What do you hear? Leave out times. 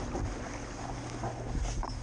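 Kayak hull bumping and scraping over wet sand as it is pulled up a beach.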